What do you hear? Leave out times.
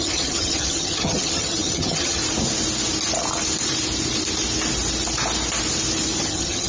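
Ground pork frying in oil in a skillet: a steady sizzle with scattered small pops and crackles.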